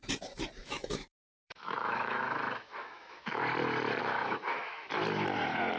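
A gorilla calling: three long, low, rough calls, each about a second long, starting about one and a half seconds in. Before them comes a rapid clattering run of short clicks that stops abruptly.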